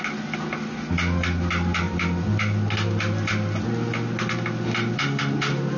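Knife cutting a tomato on a wooden chopping board: a run of quick, regular chops, about three to four a second.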